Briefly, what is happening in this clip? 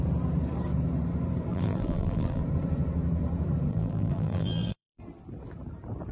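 Diesel engine of an asphalt paving machine running steadily with a low hum.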